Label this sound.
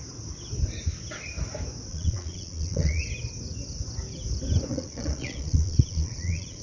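birds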